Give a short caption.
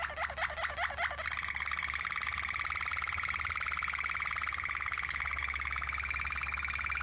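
Waterslager (Malinois) canary singing.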